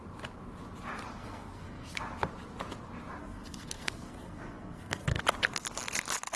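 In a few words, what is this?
foil wrapper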